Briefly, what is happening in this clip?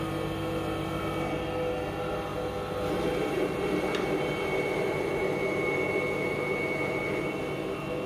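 Electric stainless-steel peanut butter grinder running with a steady hum and whine.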